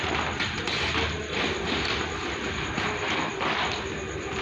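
Sheets of brown paper crackling and rustling in irregular bursts as kittens run and pounce across them, with the loudest burst about three-quarters of the way through.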